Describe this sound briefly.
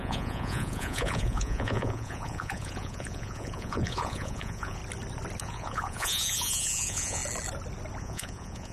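Handling noises aboard a fishing kayak: scattered small knocks and clicks over a low steady rumble.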